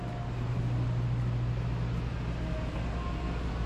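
A steady low hum with no change in pitch or level. A man says one word at the very start, and faint short tones are heard about three seconds in.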